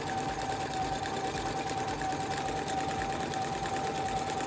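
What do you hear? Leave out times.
Singer Bouquet 9700 computerized sewing machine running an overlock stitch along a fabric edge at a steady speed, its motor giving a steady whine over a fast, even stitch rhythm.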